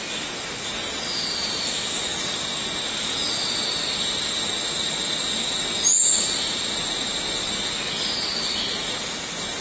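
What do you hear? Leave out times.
Rainforest insect chorus: a dense, high-pitched shrilling throughout.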